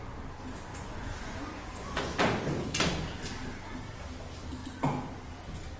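Room background in a meeting hall with a few brief knocks, three close together around the middle and one more about five seconds in.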